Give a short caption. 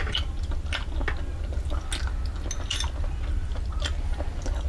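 A person chewing soft, sticky pichi-pichi (steamed grated-cassava cakes coated in grated coconut) close to the microphone. Scattered sharp clicks sound through it.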